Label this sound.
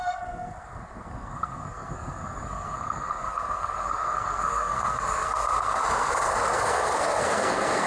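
freight train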